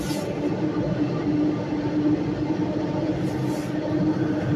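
Long Island Rail Road electric commuter train running at speed through a tunnel, heard from inside the car: a steady rumble with a low hum and two brief hisses, one near the start and one near the end.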